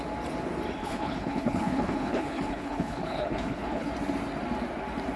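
Railway train running close by: a steady low rumble with a fine rapid clatter, a little louder about one and a half seconds in, over a thin steady whine.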